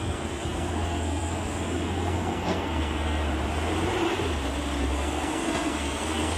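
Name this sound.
vehicle engine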